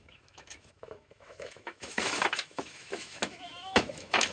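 Goat in labour shifting on a slatted pen floor: rustling and several sharp knocks of hooves on the boards and metal sheeting from about two seconds in, with a short faint bleat near the end.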